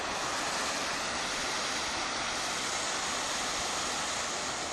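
Handheld Maxim Fireworks red smoking fountain burning, with a steady hiss as it pours out smoke.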